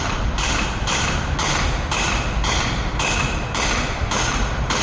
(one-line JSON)
{"title": "Berlin Bürknerstr., backyard window - renovation", "date": "2013-10-07 10:20:00", "description": "scaffolders and renovation works in my backyard. this neighbourhood Kiez is developing, so these sounds can be heard all over.\n(Sony PCM D50, internal mics)", "latitude": "52.49", "longitude": "13.42", "altitude": "45", "timezone": "Europe/Berlin"}